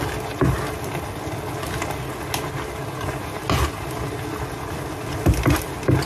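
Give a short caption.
A wooden spatula stirring and tossing pancit canton noodles in a frying pan: irregular knocks of the spatula against the pan.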